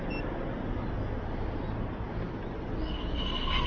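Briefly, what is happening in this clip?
Slidefox NT e-scooter's built-in beeper sounding on power-up.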